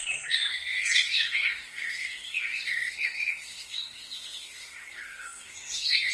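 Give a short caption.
Many birds chirping and singing at once in a busy, overlapping chorus of high, quick chirps and whistles, swelling and easing in waves.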